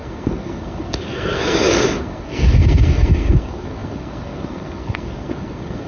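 A person breathing close to the microphone: a breath drawn in that swells for about a second, then a breath out of about a second that buffets the microphone. A few faint clicks otherwise.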